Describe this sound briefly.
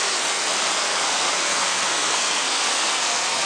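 A large forest waterfall and its stream running high, a steady rushing of water that is unchanging throughout.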